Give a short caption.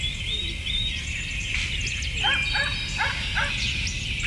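Birds chirping: many short rising and falling chirps overlap.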